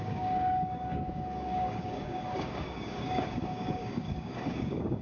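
Great Orme Tramway's cable-hauled tramcar running on its rails: a continuous rumble with a steady high whine over it that fades out after about four seconds.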